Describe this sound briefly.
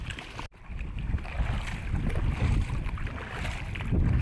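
Wind rumbling on the microphone over moving river water.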